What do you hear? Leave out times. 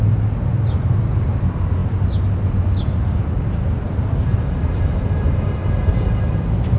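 Outdoor background noise: a steady low rumble with a few short, high chirps over it.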